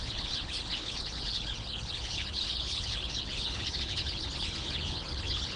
Av. Daniel Rops, Aix-les-Bains, France - repère de moineaux
Un repère de moineaux dans la végétation grimpante du mur du cinéma "lesToiles du Lac" beaucoup de circulation ici.
France métropolitaine, France, 18 February 2018